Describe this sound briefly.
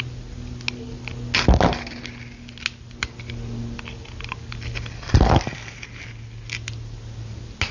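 A decorated bar of soap being cut and snapped apart with a knife.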